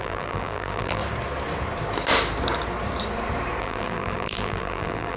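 Two sharp plastic clicks about two seconds apart, the first the louder, as felt-tip marker pens are handled while swapping from one colour to the next, over a quiet room.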